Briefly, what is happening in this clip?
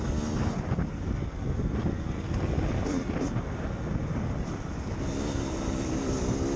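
Kawasaki KX85 two-stroke dirt bike engine being ridden hard, its revs rising and falling repeatedly, with wind buffeting the onboard microphone.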